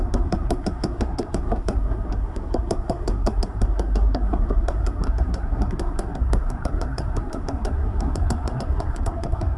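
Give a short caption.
Fine model-railway ballast trickling off a shaken teaspoon onto the track, a fast, even run of light ticks and grain patter.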